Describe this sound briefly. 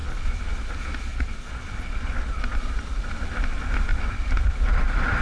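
Wind buffeting the microphone of a camera moving down a stony dirt track. Under it runs a constant rumble and rattle from the ride over the rough ground, with a few sharp knocks.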